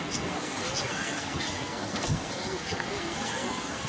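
Radio-controlled 2WD short course trucks racing on a dirt track, their electric motors whining in many short rising and falling pitches as the drivers throttle on and off.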